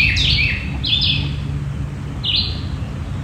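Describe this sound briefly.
A small songbird chirping.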